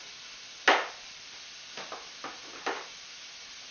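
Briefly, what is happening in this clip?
Irregular clinks and knocks of metal food cans being handled, pulled off pantry shelves and set down on a wood floor, a few of them much louder, over a steady hiss.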